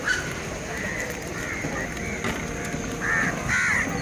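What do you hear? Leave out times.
Birds calling outdoors, a string of short repeated calls over a faint background hum.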